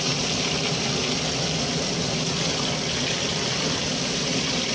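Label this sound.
deep frying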